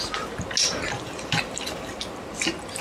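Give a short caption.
Wet, close-up eating sounds: fingers squishing curry-soaked rice against steel plates.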